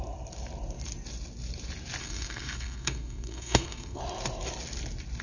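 Thin plastic wrapping crinkling and rustling as a comic book is handled, with a few sharp clicks.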